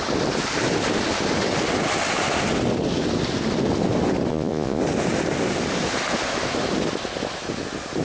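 Small sea waves breaking and washing up a fine-sand beach, swelling twice as the wash comes in, with wind buffeting the microphone.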